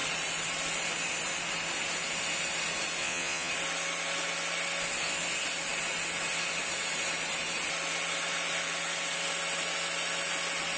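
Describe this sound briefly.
Electric angle grinder spinning up and running steadily while a thin steel pick is ground against the edge of its abrasive disc.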